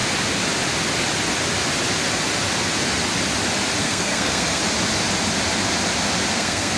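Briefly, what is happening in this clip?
Steady roar of river water pouring over a concrete weir.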